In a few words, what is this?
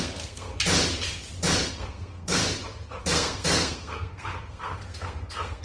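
dog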